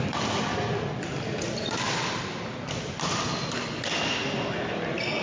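Badminton rally in a gym hall: four sharp smacks of rackets striking the shuttlecock, each with a short echo off the hall, over a background of gym chatter.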